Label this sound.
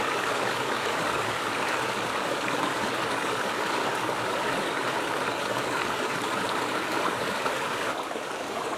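stream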